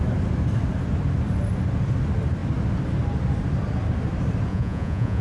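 Steady low rumble of city traffic, with no distinct events standing out.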